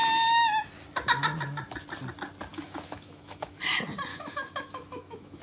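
A dog's long, high-pitched whine that falls slightly in pitch and stops about half a second in, followed by faint scattered rustling and soft taps.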